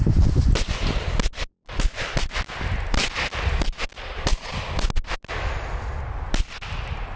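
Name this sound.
firecracker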